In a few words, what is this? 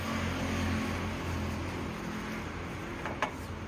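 gas burner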